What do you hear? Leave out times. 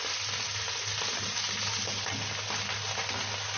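Sliced ginger sizzling in a little hot oil in a frying pan, stirred with a wooden spatula that ticks and scrapes against the pan now and then.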